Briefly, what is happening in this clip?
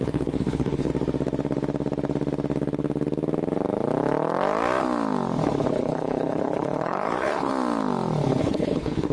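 Kawasaki Ninja 250 FI parallel-twin engine running through a LeoVince Cobra full exhaust system.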